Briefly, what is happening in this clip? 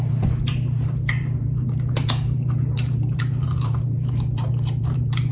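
Close-up chewing and biting of crunchy fried chicken wings: crisp crunches and wet mouth clicks in quick succession, over a steady low hum.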